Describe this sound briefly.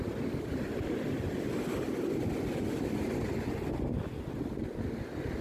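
Sea waves breaking and washing up a sandy beach, with wind buffeting the microphone.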